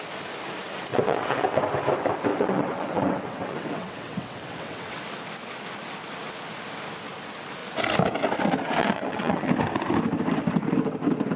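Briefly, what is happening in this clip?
Close lightning strikes and thunder over steady rain hiss.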